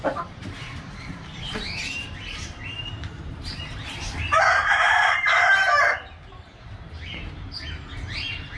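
A rooster crows once, one long call of about a second and a half a little past the middle. Short, high bird chirps repeat before and after it.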